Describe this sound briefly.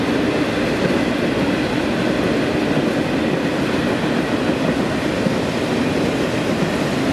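CSX freight train's cars rolling past: a steady, unbroken rumble of steel wheels on the rails.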